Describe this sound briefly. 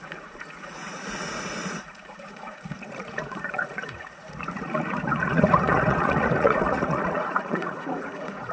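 Scuba diver breathing through a regulator underwater.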